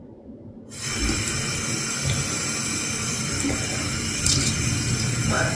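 Bathroom sink tap turned on about a second in, water running steadily into the basin for face washing.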